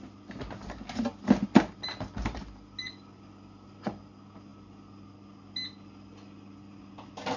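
Air fryer basket pushed into the machine with a few clunks and knocks, then the air fryer's touch-panel buttons beeping: a single short beep about three seconds in, another a few seconds later, and a quick run of beeps near the end as the temperature is set.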